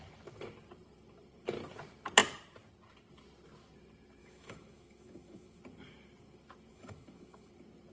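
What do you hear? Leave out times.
Scattered sharp clicks and clacks of metal and plastic parts being worked by hand as a gas strut is fitted into a car's center console armrest hinge mechanism.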